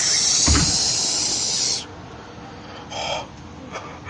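A steady hiss, strongest in the high range, that cuts off suddenly about two seconds in, with a soft low thump just before a second in. This is the strange noise the plush characters are reacting to.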